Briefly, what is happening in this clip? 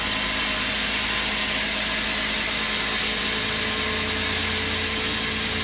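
A large industrial band saw running steadily while it cuts lengthwise through a big teak log.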